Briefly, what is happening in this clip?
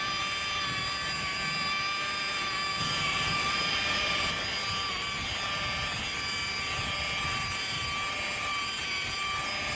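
Corded rotary polisher running steadily with a high whine as its pad buffs the oxidized paint of a truck fender.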